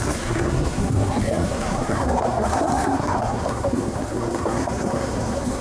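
Water splashing and trickling at the surface beside a boat while a hooked bass is reeled in, over a steady low hum.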